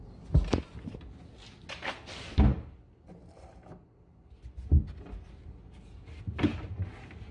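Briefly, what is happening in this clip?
The wooden hinged top of a workbench, held shut by magnetic cabinet locks, is handled and unlocked: a few sharp wooden knocks and clunks.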